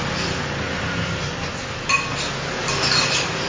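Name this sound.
spoon and bowl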